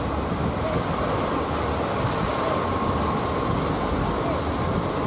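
Small waves breaking and washing over the shallow river mouth, a steady rushing noise, with wind buffeting the microphone.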